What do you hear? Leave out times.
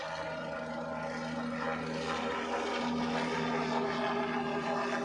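Helicopter flying low overhead.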